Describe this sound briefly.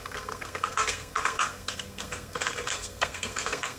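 Typing on a computer keyboard: bursts of quick keystrokes separated by short pauses.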